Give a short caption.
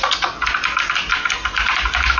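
Typing on a computer keyboard.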